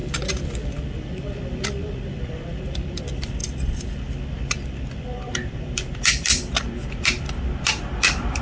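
Sharp clicks and taps of the small plastic parts of a DJI Mini 2 drone being handled and fitted together by hand. A few faint ones come at first, then about six louder clicks near the end, over a low steady hum.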